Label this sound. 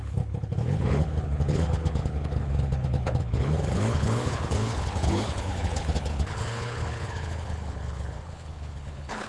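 snowmobile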